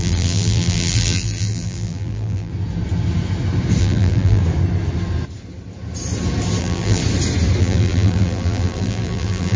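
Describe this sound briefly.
Intermodal freight train of double-stack container and trailer cars rolling past, a steady rumble of wheels on rail.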